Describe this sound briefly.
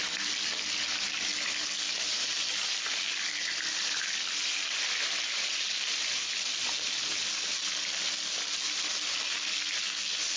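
Pieces of shol (snakehead) fish frying in hot oil in a karai.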